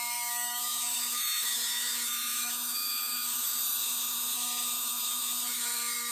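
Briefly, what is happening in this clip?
Cordless Milwaukee M12 impact driver hammering steadily on a seized screw that won't turn, its pitch dipping briefly a few times.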